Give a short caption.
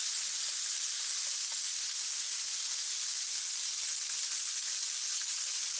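Marinated chicken pieces frying in oil in a frying pan, sizzling with a steady high hiss.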